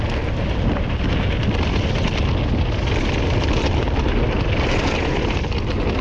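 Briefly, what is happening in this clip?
Mountain bike descending a dirt flow trail at speed: a steady low rumble of wind buffeting the microphone, mixed with tyre and trail noise.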